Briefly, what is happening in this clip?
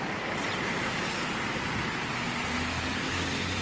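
Steady road traffic noise.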